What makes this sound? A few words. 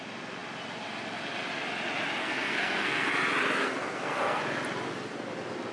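engine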